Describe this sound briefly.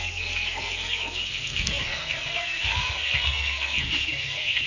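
A large flock of young KUB-2 kampung chickens, a little over a month old, peeping and clucking continuously over one another while being fed ground corn.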